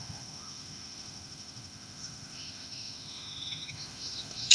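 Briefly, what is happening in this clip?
Black francolins calling: three loud, harsh call phrases, each a quick run of four or five grating notes, with long pauses between them.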